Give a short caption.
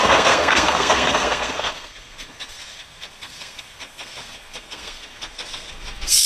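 The 2 ft gauge steam locomotive Brown Bear, a replica of a Bagnall tank engine, draws near and passes with its carriages.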